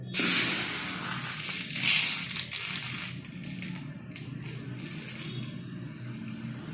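A hand scooping small black cumin (nigella) seeds off a plate: a hissing rustle of seeds shifting and trickling, which starts suddenly about half a second in, is loudest around two seconds, then thins to a few faint rustles.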